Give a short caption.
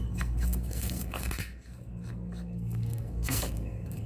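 Walnut shell being picked and peeled apart by hand, with small crackling clicks of breaking shell fragments.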